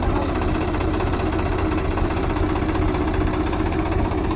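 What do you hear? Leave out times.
Swaraj 744 XT tractor's three-cylinder diesel engine running steadily as the tractor drives slowly across the field.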